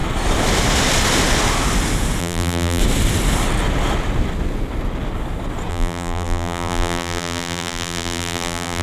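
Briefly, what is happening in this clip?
Wind rushing over the action camera's microphone in paraglider flight: a loud, continuous buffeting that swells and eases in gusts.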